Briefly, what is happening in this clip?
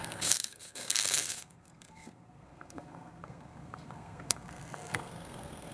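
A small DC hobby motor spinning a CD with a paper pinwheel on it, switched by a breadboard pushbutton, running with a faint high whine.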